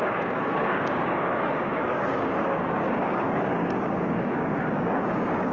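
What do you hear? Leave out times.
Loud, steady roar of military jet fighter engines as a formation of four flies overhead.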